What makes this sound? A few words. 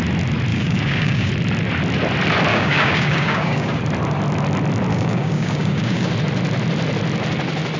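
rumble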